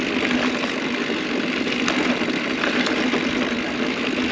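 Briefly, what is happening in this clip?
Mountain bike riding down a loose dirt trail. The tyres roll over gravel and rock, and short rattles and knocks come from the bumps, all over a steady hum.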